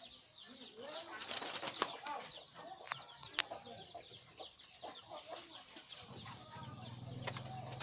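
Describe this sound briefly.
Birds in an aviary of doves.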